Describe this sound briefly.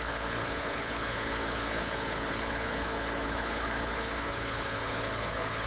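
Suzuki DT65 two-stroke outboard motor running steadily at speed, with the rush of water churning in the wake behind the hull.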